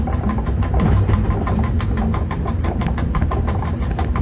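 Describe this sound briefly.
Running noise of an ET22 electric freight locomotive heard from its cab at low speed: a steady low rumble of wheels on rail and the locomotive's machinery.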